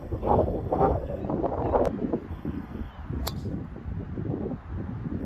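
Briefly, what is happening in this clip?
Wind buffeting the microphone in gusts.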